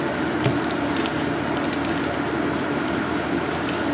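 Steady mechanical hum, with a few small clicks and one sharper knock under a second in as a plastic piping bag is squeezed and handled.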